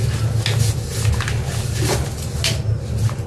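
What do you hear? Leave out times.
A sheet of printer paper being folded and creased by hand on a wooden tabletop: soft rustling with a few scattered crisp crinkles and taps as the edge is brought to the centre and pressed flat.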